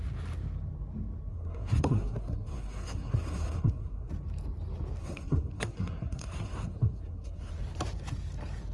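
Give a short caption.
Scattered faint metallic clicks and taps as a T-handle tool is fitted and worked in the chain sprocket housing of a TRUMPF TPC165 panel cutter, with glove handling noise, loosening it to release the blade.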